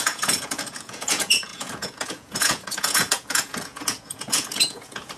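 Small plastic parts bins of a Keter Connect organizer rattling and clicking as they are handled by hand: a quick, irregular run of light plastic clicks and knocks.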